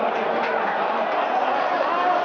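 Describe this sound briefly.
Many voices talking and shouting at once, the crowd chatter of spectators at a football match, with a few sharp knocks mixed in.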